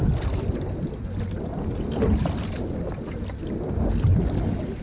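Single-blade paddle strokes driving a narrow racing canoe through calm water, with a low swell of water sound about every two seconds as each stroke pulls. Wind rumbles on the microphone throughout.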